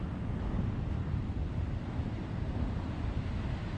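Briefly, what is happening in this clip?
Rough ocean surf breaking and washing up a sandy beach, with gusty wind buffeting the microphone as a steady low rumble.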